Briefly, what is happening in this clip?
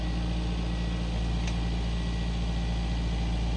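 John Deere 4044 compact tractor's diesel engine starting up and idling.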